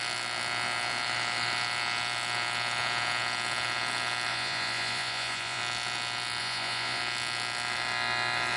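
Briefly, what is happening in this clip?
AC TIG welding arc on an aluminium Harley twin cam cylinder head.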